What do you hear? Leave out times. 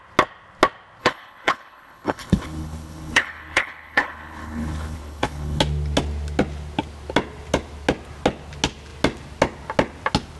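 Axe chopping into a log on a chopping block, hewing it flat.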